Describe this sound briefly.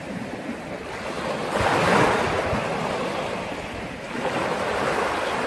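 Sea surf.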